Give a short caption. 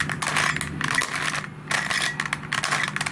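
Plastic pieces of a Helicopter Cube twisty puzzle clicking as its edges are turned in quick runs of moves with short pauses between them. These are the last turns of the solve.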